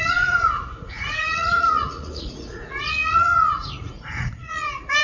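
Indian peafowl (peacock) calling: a series of about five loud, high calls, each under a second and arching up then down in pitch. The last ones come in quicker succession.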